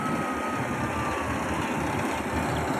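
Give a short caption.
Yanmar AG600 combine harvester running steadily while cutting rice.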